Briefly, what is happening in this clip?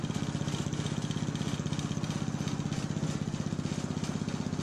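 Small garden-tractor engine running steadily through a homemade muffler built inside a straight vertical exhaust pipe, with a fast, even exhaust beat.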